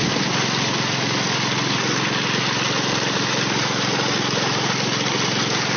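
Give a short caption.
Steady rush of water and muddy slurry pouring through a high banker's hopper and sluice, over the steady running of a Honda gasoline water pump engine. There are a couple of brief knocks along the way.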